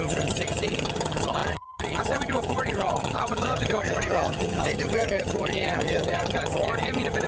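Low steady rumble of idling cars under indistinct chatter from a group of people, with a brief high-pitched beep about one and a half seconds in while the other sound drops out.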